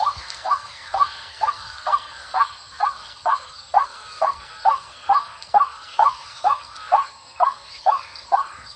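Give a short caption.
White-breasted waterhen (ruak-ruak) calls.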